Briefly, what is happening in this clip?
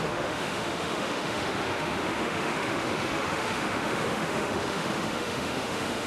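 Ocean surf at the water's edge: waves washing up over the sand in a steady rush of foam.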